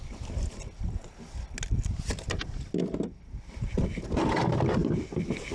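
Close handling noise as a speckled trout is held and unhooked in a kayak cockpit: a run of sharp clicks and knocks about one and a half seconds in, then a louder spell of rubbing and rustling near the end.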